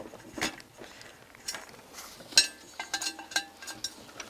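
Metal hand tools clicking and clinking against the aluminium extrusion frame of a laser engraver kit while its grub screws are tightened: a handful of separate sharp clicks, a cluster of them near the end ringing briefly.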